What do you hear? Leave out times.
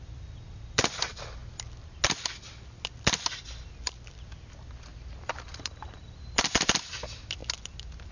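Suppressed 7.62 rifle fire: single shots and quick strings of two or three, each a sharp crack with a short echo.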